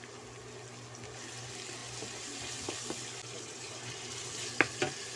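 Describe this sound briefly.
Chicken gizzards, onion and garlic sautéing in a nonstick wok, a gentle steady sizzle over a low hum.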